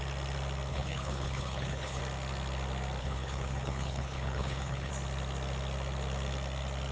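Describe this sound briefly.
Mitsubishi PS100 four-cylinder diesel marine conversion running steadily under way, a deep even drone.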